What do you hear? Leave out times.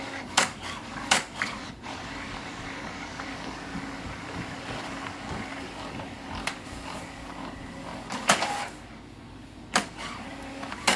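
HP OfficeJet Pro 8210 inkjet printer printing a page in quiet mode, which the owner says makes less noise.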